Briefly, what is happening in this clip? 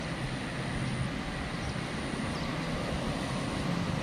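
Steady hum of distant road traffic, with a faint high tone that comes and goes.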